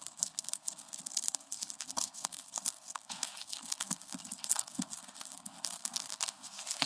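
Rat making a faint, quick, irregular run of small scratching and crunching clicks that stops just before the end.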